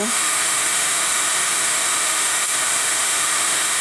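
Homemade Van de Graaff generator running: its motor and rubber belt whir steadily with a high hiss, and one faint tick comes a little past the middle.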